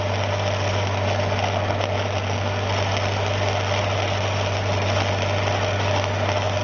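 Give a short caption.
Stick-welding arc crackling and hissing steadily as a 7010 rod burns in a downhill cap pass on steel pipe, with a steady low hum underneath.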